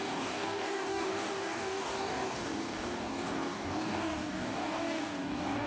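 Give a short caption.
Several dirt-track pro stock truck engines racing together on a dirt oval, their pitch rising and falling as the trucks go through the turns and down the straights.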